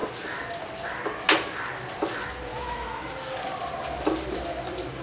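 A hand mixing shredded raw potato strips coated in flour, spice powder and ginger-garlic paste in a glass bowl: faint wet rustling and squishing, with a few sharp clicks, the loudest about one and a half seconds in.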